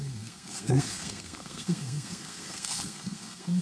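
Low, hushed men's voices talking, with one short, loud thump about a second in.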